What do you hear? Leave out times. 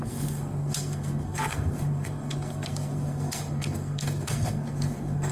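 Scattered sharp plastic clicks and knocks from handling the underside of an HP EliteBook 8470p laptop and working its battery release latch, a few louder than the rest, over a steady low hum.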